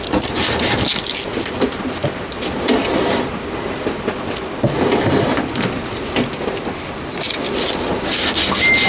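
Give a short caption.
Hand sanding of an aluminium plate clamped in a vise: abrasive rubbed back and forth in quick, even strokes. A few short passes come first.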